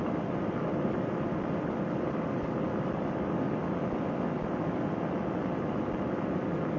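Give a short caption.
Paramotor trike's Fresh Breeze Monster two-stroke engine and propeller running at a steady cruising throttle in flight, giving a constant noisy drone with one held tone.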